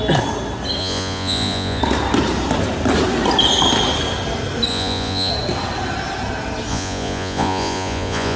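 Tennis ball struck by rackets and bouncing on a hard court, a few irregular knocks in a large covered hall, with many short high squeaks between them.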